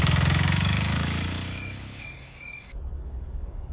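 A vehicle engine running with a steady pulsing beat, fading out over the first two seconds or so. About three seconds in it cuts abruptly to a quiet room hum.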